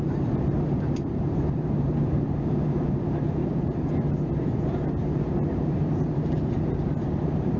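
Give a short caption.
Cabin noise of an Airbus A320-214 in flight: the steady drone of its CFM56-5B turbofan engines and the rush of air past the fuselage, with a steady low hum.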